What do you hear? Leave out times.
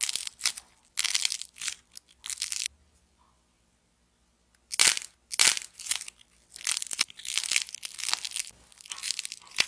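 Dried white clay dice with a painted shell being squeezed and crushed by hand: the hard coating cracks and the dry clay crunches and crumbles in quick crackling bursts.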